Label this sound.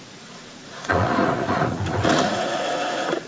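starter motor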